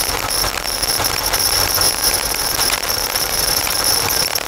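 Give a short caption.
Car driving on a snow-covered road, heard from inside the cabin: a dense, steady crackling and rattling over a low rumble.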